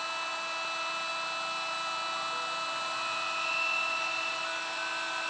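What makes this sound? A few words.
air pump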